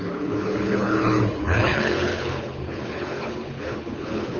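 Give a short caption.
Monster truck's supercharged V8 engine running loud.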